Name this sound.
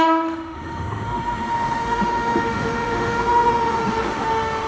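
train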